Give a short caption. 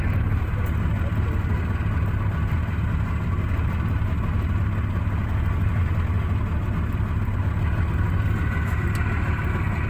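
A small boat's 30-horsepower outboard motor running steadily.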